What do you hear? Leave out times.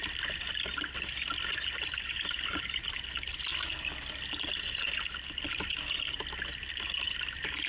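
Water trickling and splashing steadily down a small solar-pumped tiered garden fountain.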